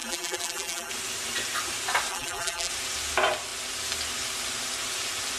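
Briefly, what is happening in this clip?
Celery and onions sizzling steadily in olive oil in a skillet.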